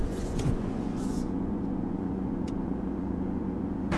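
A BMW car driving, heard from inside the cabin: a steady low engine and road hum, with a few faint ticks.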